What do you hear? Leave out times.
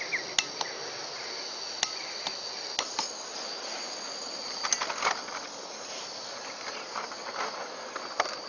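Small gas canister camping stove being handled and lit: sharp clicks.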